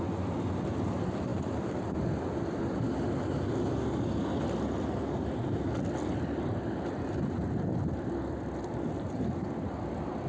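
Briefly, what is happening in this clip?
Steady rumbling wind and road noise on the microphone of a camera carried while riding a bicycle.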